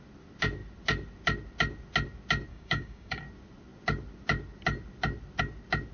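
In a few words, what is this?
hammer on anvil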